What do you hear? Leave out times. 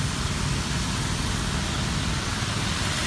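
Steady low rumbling outdoor noise.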